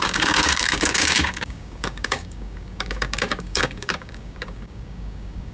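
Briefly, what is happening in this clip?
Clear double-sided adhesive tape being handled and peeled from its roll.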